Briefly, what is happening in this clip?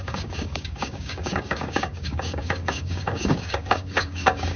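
Spin-on oil filter being turned off by hand: scattered faint rubbing and scraping of an oily hand on the filter canister, over a low steady hum.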